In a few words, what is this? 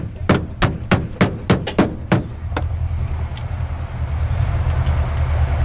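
hammer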